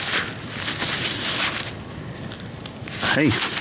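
Gloved fingers rubbing and scraping soil off a freshly dug flat button right at the microphone: soft rustling and gritty scraping of glove fabric and dirt.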